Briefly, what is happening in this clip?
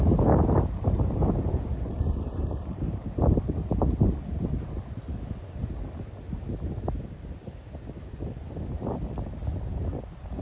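Wind buffeting the microphone.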